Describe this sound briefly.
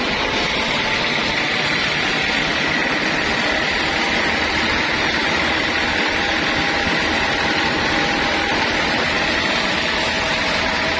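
Band sawmill running with its blade cutting lengthwise through a large teak block: a steady hiss of sawing with a high, even whine from the machine.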